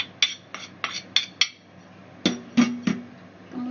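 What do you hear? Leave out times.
A spoon clicking and scraping against porcelain as seasonings are tipped from a plate into a small porcelain bowl, with rapid light taps.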